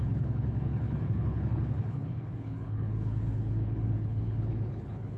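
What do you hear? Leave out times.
Inside a truck cab on the move.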